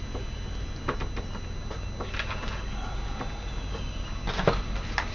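Scattered small clicks and taps of multimeter test probes and their leads being handled against the terminals of a diesel-heater glow plug, over a faint steady low hum.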